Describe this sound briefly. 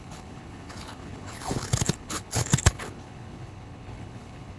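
Kitchen scissors with roughly serrated blades snipping through Kevlar fabric.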